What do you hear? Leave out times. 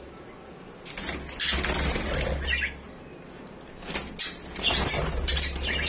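Lovebirds flapping their wings.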